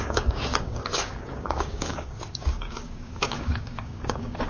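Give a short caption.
Paper envelope being opened and handled, with irregular crinkling and rustling of paper throughout.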